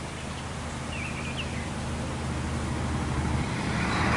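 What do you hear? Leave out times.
A road vehicle approaching: a low engine hum grows steadily louder.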